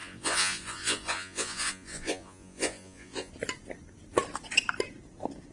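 Badminton doubles rally: a quick, irregular series of sharp racket-on-shuttlecock hits and clicks on court.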